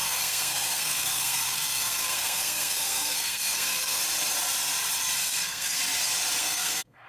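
Power tool grinding marble: a loud, steady, rasping noise that cuts off abruptly about six and a half seconds in.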